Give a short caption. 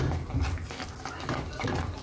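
A spatula stirring thick, pulpy ajvar of peppers and eggplant in a nonstick frying pan: a few soft, irregular squelches and scrapes.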